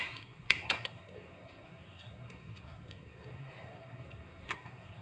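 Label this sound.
tool handling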